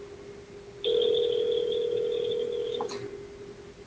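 Telephone ringback tone heard faintly through a call's audio: one steady ring of about two seconds starting about a second in, the call ringing and not yet answered. A short click follows it, over a faint steady hum.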